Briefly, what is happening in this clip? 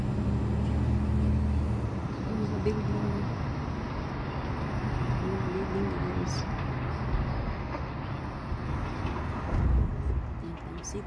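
Car engine and road noise heard from inside the cabin.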